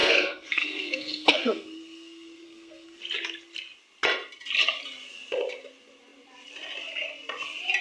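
A steel spoon clinking and scraping against a steel cooking pot as frying masala is stirred, with a few sharp knocks.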